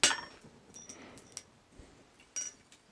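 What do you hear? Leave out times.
Blacksmith's hand hammer striking a red-hot steel bar on the anvil.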